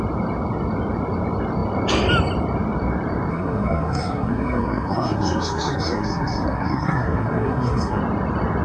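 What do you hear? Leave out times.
Steady urban outdoor background noise, a low traffic-like rumble.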